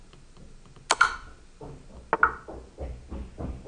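Two sharp double clicks about a second apart, from a move being played in an online chess game on a computer.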